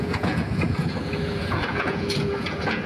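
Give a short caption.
Hitachi hydraulic excavator's diesel engine running steadily, with an on-and-off whine and scattered sharp clicks over it.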